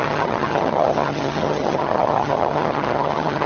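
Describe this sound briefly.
Gusty wind buffeting the microphone, a loud steady rushing, mixed with surf breaking on the shore of a rough sea.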